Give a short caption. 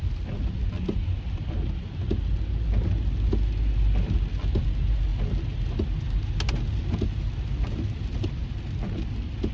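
Heavy rain hitting a car's roof and windshield, heard from inside the moving car: a constant stream of raindrop ticks over a steady low rumble of tyres and road.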